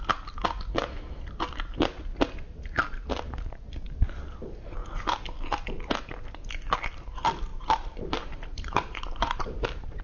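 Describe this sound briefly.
Teeth biting and chewing through a frozen block of passion fruit ice: a dense run of sharp, crackly crunches with short gaps between bites.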